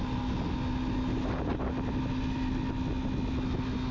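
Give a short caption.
Car engine and tyre/road noise while driving: a steady low rumble under a constant engine hum.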